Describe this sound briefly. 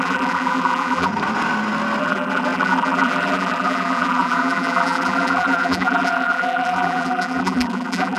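BMW E36 M3 rally car's straight-six engine heard from inside the cabin, pulling under load with its pitch slowly climbing.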